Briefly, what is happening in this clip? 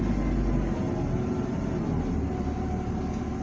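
Isuzu Erga city bus's diesel engine pulling under way, heard from on board.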